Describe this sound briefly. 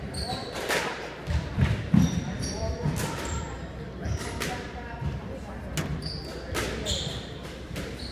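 Squash rally: the ball cracks off racquets and the court walls in an irregular series of sharp hits, with thuds of footwork on the wooden floor.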